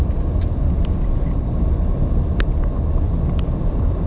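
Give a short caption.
Car driving slowly along a quiet road: a steady low rumble of engine and tyre noise, with a few faint brief sounds over it.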